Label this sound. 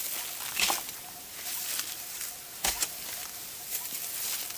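knock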